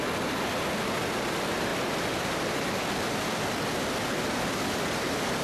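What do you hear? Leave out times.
Iguaçu Falls: a loud, steady rush of a huge waterfall and its white-water rapids, a continuous wash of falling water without a break.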